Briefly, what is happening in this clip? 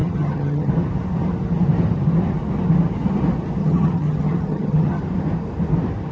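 Electric train running: a steady low rumble with a faint steady hum.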